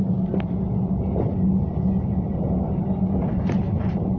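Tram running slowly along its track, heard from inside the car: a steady hum over a low rumble, with a few faint clicks and knocks.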